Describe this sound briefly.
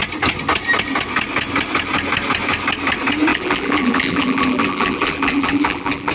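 Eicher 242 tractor's single-cylinder air-cooled diesel engine running with an even, rapid beat of firing pulses.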